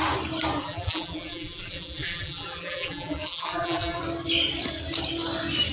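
A man quietly biting and chewing cooked caterpillar pupae pulled off a bamboo skewer, with a few sharp clicks or crunches scattered through it.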